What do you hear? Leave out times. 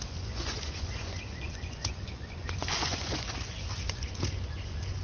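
Gloved hand digging and scraping through potting soil in a plastic bucket, the soil rustling and scratching in irregular strokes.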